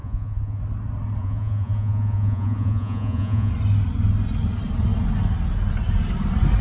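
A motor vehicle's engine running: a steady low rumble that grows gradually louder.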